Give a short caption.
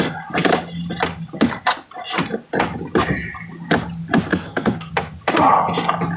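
Scattered light clicks and knocks, irregular and unevenly spaced, from a hand working blind behind a pickup's dashboard, fumbling the wiring connector toward the temperature blend door actuator.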